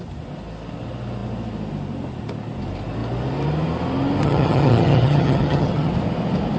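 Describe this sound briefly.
Mazdaspeed 6's turbocharged 2.3-litre four-cylinder heard from inside the cabin under acceleration, its note rising in pitch as it pulls up through the revs.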